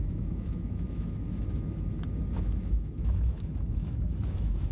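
Steady low rumble of airliner cabin noise, with a few faint clicks around the middle.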